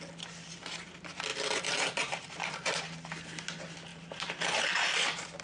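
Paper rustling and crinkling as scrap paper pieces are handled and pressed down, in two main spells, the louder one about four and a half seconds in, with light clicks and taps. A faint steady hum runs underneath.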